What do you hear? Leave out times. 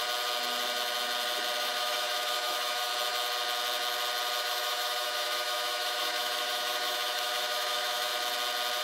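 Milling machine end mill face-milling a Delrin plastic part, decking off the top, with a steady whine of many tones.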